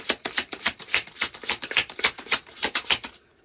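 A deck of tarot cards being shuffled by hand: a fast, even run of card snaps, about seven a second, that stops half a second before the end.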